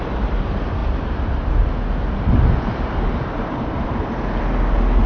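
City street traffic noise: a steady wash of passing vehicles with a deep low rumble, swelling briefly louder about two and a half seconds in.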